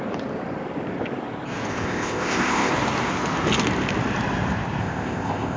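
Steady rush of road traffic, cars passing on the bridge, with a few faint clicks near the middle.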